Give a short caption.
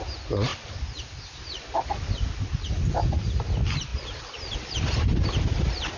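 A chicken clucks among many small birds chirping in short falling notes, over a low rumble.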